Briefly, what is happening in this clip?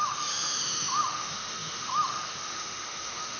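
Rainforest river ambience: a steady rushing hiss of water.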